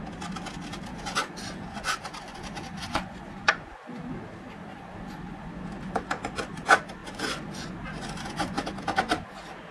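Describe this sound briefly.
Bench chisel pared by hand through hardwood: a steady scraping of the blade across the wood, broken by scattered sharp clicks and snaps at irregular times as shavings break away.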